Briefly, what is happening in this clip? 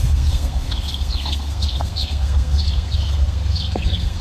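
Outdoor ambience of small birds chirping again and again over a steady low rumble.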